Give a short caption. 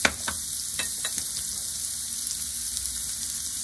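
Minced shallots and garlic frying in oil in a non-stick pan, sizzling.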